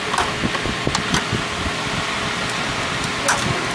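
A few sharp clicks and knocks of hard plastic as the opened Epson L120 printer's frame and main board are handled, the loudest about half a second in and another near the end. Under them runs a steady fan-like hiss.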